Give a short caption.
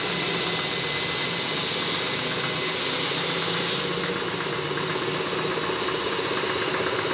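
A machine running steadily with a continuous drone.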